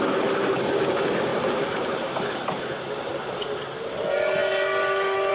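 A passing interurban railcar's wheels rumble and click over the rails, fading as the car draws away, with one sharp click about two seconds in. About four seconds in, a train whistle starts sounding a steady chord of several notes and holds it.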